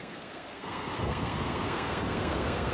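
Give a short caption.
Gulf of Mexico surf breaking and washing up the beach, with wind buffeting the microphone.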